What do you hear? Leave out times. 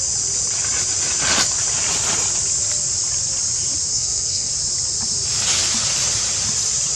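Steady, high-pitched drone of insects such as crickets.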